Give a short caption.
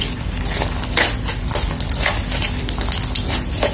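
Hands stretching, folding and squeezing a foam-bead slime (floam).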